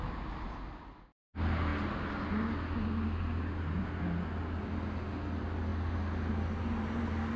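Steady street traffic noise, a continuous low rumble of passing road vehicles. It cuts out completely for a moment about a second in, then resumes.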